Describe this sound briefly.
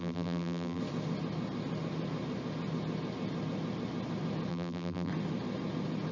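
Nissan Diesel FE6 inline-six diesel of a 1990 Nissan Diesel RM bus running steadily under way, heard from inside the cabin. The engine runs at rather high revs, on a bus whose transmission is known for gear whine.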